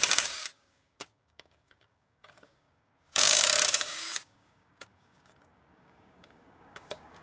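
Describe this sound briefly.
Craftsman impact gun spinning lug nuts off a car wheel.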